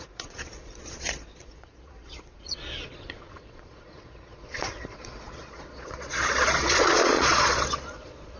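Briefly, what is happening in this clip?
Shallow water sloshing and splashing as fish are caught by hand in a drying pool.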